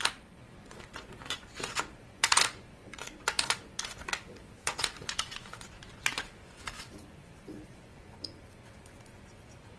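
Irregular light clicks and taps of tweezers and small watch parts against a plastic compartment tray as parts are picked through. They come thick for about the first seven seconds, then thin out to a few scattered ticks.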